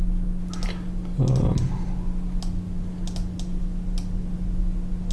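Computer mouse clicking: a handful of sharp, scattered clicks as nodes are selected and dragged on screen, over a steady low hum.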